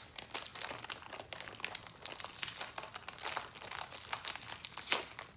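Wrapper of a Shirley biscuits packet crinkling and tearing as it is opened by hand: a steady run of sharp crackles, with a louder crackle near the end.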